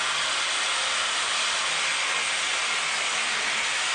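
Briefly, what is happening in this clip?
Plasma cutter hissing steadily as it cuts brackets off a steel rear axle housing.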